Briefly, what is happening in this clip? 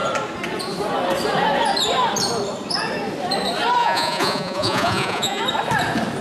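A basketball being dribbled and bounced on a hardwood gym floor, repeated thuds under continual shouting and chatter from players and spectators, all echoing in a large gymnasium.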